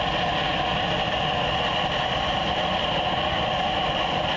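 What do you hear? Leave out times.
Compressed-air waste-oil burner firing: a steady, continuous roar and hiss of the atomising air and flame.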